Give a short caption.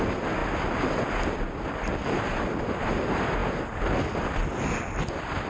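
Wind buffeting the microphone of a mast-mounted camera on a windsurf rig sailing at speed, mixed with the rush of water and spray off the board. A loud, steady rushing noise with no pauses.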